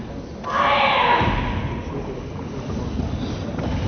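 A karate competitor's loud voiced shout, lasting about a second just after the start, ringing in a large hall.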